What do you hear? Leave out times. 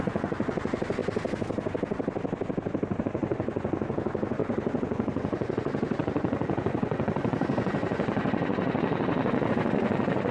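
Boeing CH-47 Chinook tandem-rotor helicopter flying low toward the listener, its rotors beating in a rapid, steady chop that grows gradually louder as it nears.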